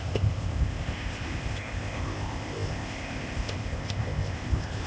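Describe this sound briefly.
Steady low rumble of motorbike and car traffic and engines on the street.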